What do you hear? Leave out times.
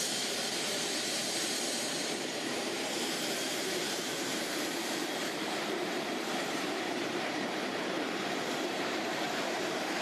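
Miniature steam railway train running along a raised track, heard from a passenger truck behind the locomotive.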